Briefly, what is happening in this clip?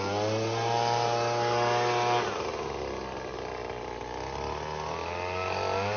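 Handheld leaf blower running loud and steady.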